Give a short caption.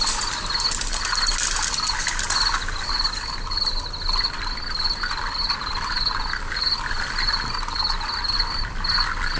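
Night insects.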